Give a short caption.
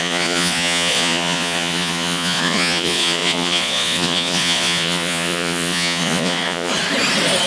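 Radio-controlled monster trucks racing, their electric motors whining and rising and falling in pitch with the throttle.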